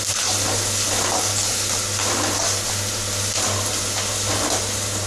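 Chopped onion, green chillies and curry leaves sizzling in groundnut oil in an aluminium kadai, with a spatula stirring and scraping against the pan about once a second.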